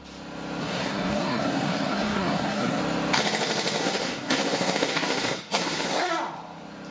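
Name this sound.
impact wrench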